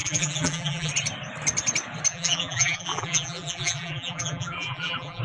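A flock of caged lovebirds chirping and chattering, with many short, sharp calls overlapping rapidly.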